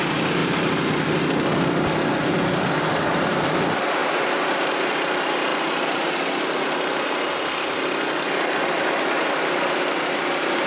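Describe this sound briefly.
Water rushing through a gold-prospecting beach box sluice and over its ribbed rubber matting during a cleanout.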